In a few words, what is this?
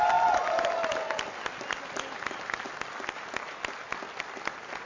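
clapping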